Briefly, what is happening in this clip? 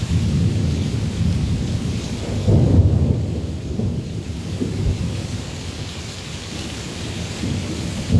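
Steady heavy rain.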